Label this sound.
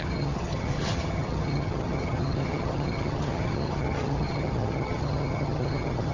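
cricket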